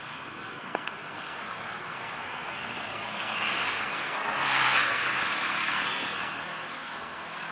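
A light box truck drives past on the road, its engine and tyre noise swelling to a peak about four and a half seconds in and then fading away.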